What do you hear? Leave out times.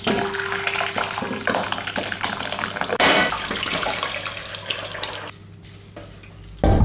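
A run of kitchen sounds: pots and metal utensils clinking and knocking.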